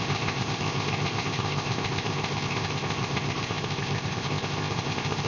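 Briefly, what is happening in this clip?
Chevy 6.0-litre LS V8 running loud on an engine stand through open exhaust, just after its first start on a standalone wiring harness.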